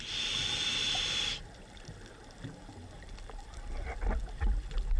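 Scuba regulator breathing heard underwater: the steady hiss of an inhalation through the demand valve for about a second and a half near the start, then the low rumble and crackle of exhaled bubbles toward the end.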